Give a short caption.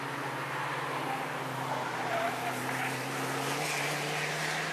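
Several road cars accelerating one after another through a track corner, their engines rising steadily in pitch.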